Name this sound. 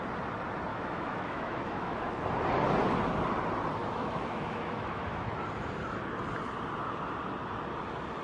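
car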